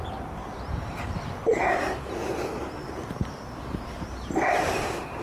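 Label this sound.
breathing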